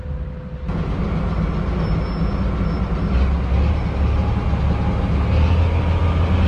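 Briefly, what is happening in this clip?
Freight trains in a rail yard. First a container train hauled by an electric locomotive passes with a steady tone over a low rumble.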